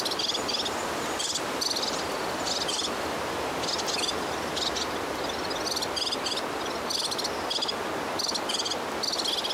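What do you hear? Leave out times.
Insects chirping in short, irregular bursts of high, scratchy pulses, over a steady background hiss.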